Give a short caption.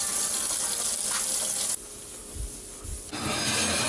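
A kitchen tap running in three stretches, which start and stop abruptly.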